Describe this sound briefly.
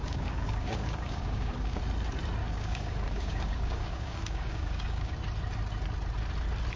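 Ferguson TEF20's 2.1-litre four-cylinder diesel engine running steadily under load as the tractor pulls its two-furrow mounted plough through the soil.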